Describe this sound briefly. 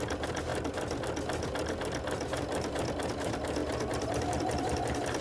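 Baby Lock sewing machine with a Ruffling Foot (SA122) stitching steadily at speed, the foot set to gather one tuck with every stitch.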